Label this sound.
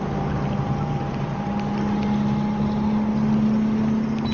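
trolling motor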